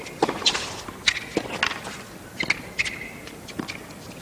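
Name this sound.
tennis ball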